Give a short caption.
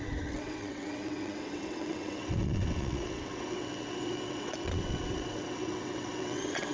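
Kenwood stand mixer's motor running with its wire balloon whisk, whipping cream, cream cheese and sugar in a steel bowl.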